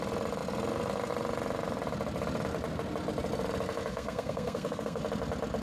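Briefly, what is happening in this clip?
A stream of vintage Vespa and Lambretta scooters riding past one after another, their small engines buzzing and revving as each one goes by, louder in two waves.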